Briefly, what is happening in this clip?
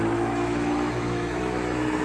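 Hoover Convertible U4317 upright vacuum cleaner switched on with a click.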